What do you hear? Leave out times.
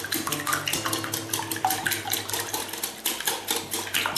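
Wire whisk beating eggs, crème fraîche and milk in a glass bowl.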